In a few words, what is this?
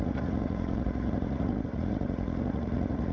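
motorcycle exhaust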